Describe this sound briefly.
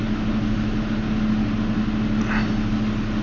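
A steady low machine hum, like a fan or small motor running, with a few faint light clicks and taps scattered through it from tools and fingers working clay.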